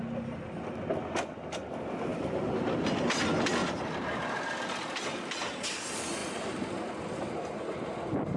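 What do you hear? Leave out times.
Narrow-gauge diesel railcar passing close by and running away down the line: engine noise with the wheels clicking over rail joints.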